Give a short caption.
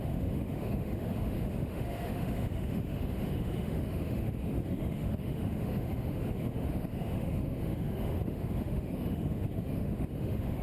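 A car driving at highway speed, with a steady low rumble of wind and road noise that holds throughout.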